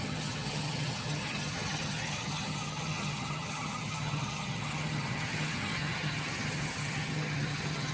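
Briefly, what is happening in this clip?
ATR 72-600 turboprop's Pratt & Whitney PW127M engines running as the aircraft taxis, a steady propeller drone over a continuous hiss.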